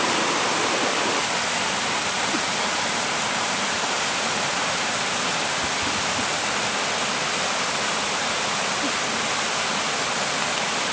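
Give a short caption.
Steady rush of a shallow, rocky stream flowing over stones.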